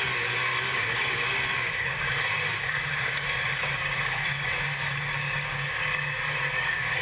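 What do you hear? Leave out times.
Dirt modified race car's V8 engine heard from inside the cockpit, running loud and steady under racing load, its pitch rising and falling as the throttle comes on and off through the turns.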